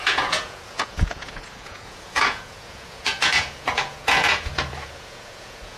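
Thin sheet-metal cookie sheet clanking and rattling as it is handled against a steel bench vise and a freshly bent steel rod: a string of sharp, ringing metallic knocks over about five seconds, with one dull thud near the middle.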